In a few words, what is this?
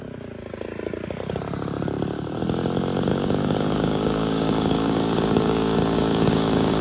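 chainsaw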